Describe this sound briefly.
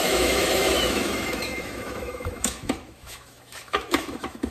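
Small electric food processor blending tofu until smooth.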